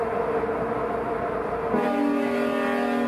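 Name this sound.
ship horn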